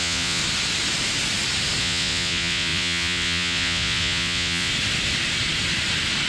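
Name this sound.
sandblaster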